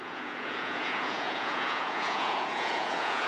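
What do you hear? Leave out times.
A formation of small jet aircraft taking off together at full power, a loud steady jet roar.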